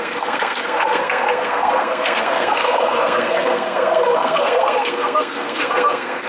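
Feral pigeons pecking and scrabbling on a tiled window ledge: a dense run of quick taps and clicks over a busy, steady background, played at double speed.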